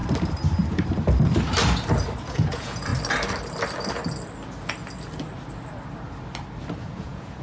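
Cats running and leaping across the floor: a quick flurry of soft paw thumps and knocks for the first four seconds or so, then settling to quiet room sound.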